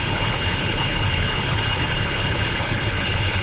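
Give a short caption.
Small propeller plane's engine and propeller running steadily at low power, heard from inside the cockpit.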